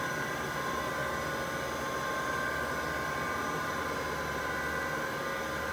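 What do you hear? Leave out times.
Steady din of a running HDPE pipe extrusion line, with several constant high tones over a rumble of machinery.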